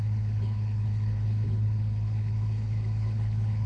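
Steady low engine hum of a vehicle moving slowly, heard from inside the vehicle's cab.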